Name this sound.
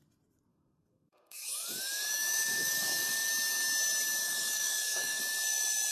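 rotary tool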